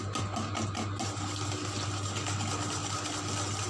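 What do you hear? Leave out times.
Wire whisk beating egg into a thick choux-style dough in a stainless steel bowl by hand.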